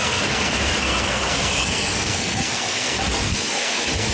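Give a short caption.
Soochipara waterfall's falling water: a loud, steady rush of noise.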